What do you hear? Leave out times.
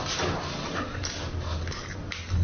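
Close-miked crunchy chewing of raw sesame and mixed seeds: a dense run of small crackles, with a metal spoon clinking and scraping in a glass cup.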